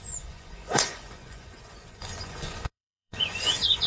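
A driver striking a golf ball off the tee: one sharp crack about a second in.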